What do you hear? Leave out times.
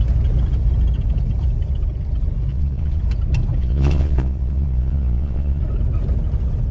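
Steady low rumble of a car driving over a rough road, heard from inside the cabin, with a few short sharp knocks along the way.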